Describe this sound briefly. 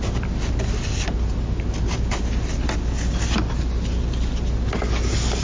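The edge of a card scratching and tapping on wet watercolour paper in a few short, scattered strokes, scraping paint away to make rock textures, over a steady low hum.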